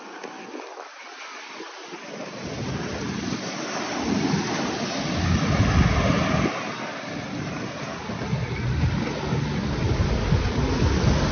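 Small waves washing onto a sandy beach, with wind buffeting the microphone as an uneven low rumble from about two and a half seconds in.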